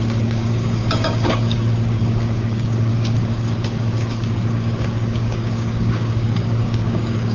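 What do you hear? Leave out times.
Minced-chicken patties sizzling in oil in a nonstick frying pan.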